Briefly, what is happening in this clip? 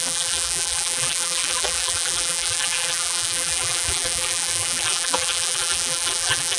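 Stir-fried vegetables sizzling in a non-stick pan while being stirred with a wooden spatula: a steady hiss with a few light taps of the spatula against the pan.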